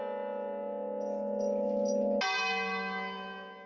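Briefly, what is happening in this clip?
Tower church bells played by hand from a wooden-lever keyboard, each lever pulling a chain to a bell's clapper: a quick flurry of strokes.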